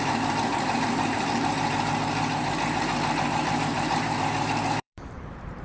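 2021 Chevrolet Camaro 1LE idling steadily through a catless 3-inch mid pipe, X-pipe and AWE Track axle-back exhaust with quad tips, a loud, even note. About five seconds in it cuts off suddenly, giving way to a much quieter outdoor background.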